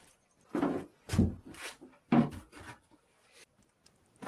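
Several knocks and thumps of things being handled and set down on a wooden workbench, the heaviest about one and a half and two and a half seconds in.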